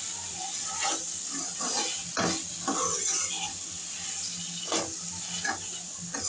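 Chopped capsicum, tomato and onion sizzling in a kadhai as a steel spatula stirs them in, a steady frying hiss broken by a few scrapes and knocks of the spatula against the pan, the loudest about two and a half seconds in.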